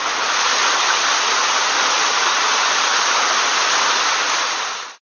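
Fountains splashing steadily into shallow pools. The sound stops abruptly about five seconds in.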